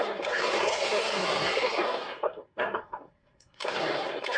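Warn VR EVO 8-S electric winch, its motor and reduction gears running as it spools in its rope with no load, with a whine that rises and falls. It runs for about two seconds and winds down, gives a few short blips, pauses briefly, then starts up again near the end.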